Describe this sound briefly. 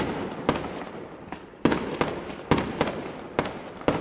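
Aerial fireworks display: rapid volleys of shell bursts, dozens of sharp bangs in close succession, each trailing off in echo.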